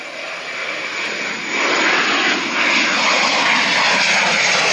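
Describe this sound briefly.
The twin turbofan engines of a Cessna Citation III business jet passing low overhead.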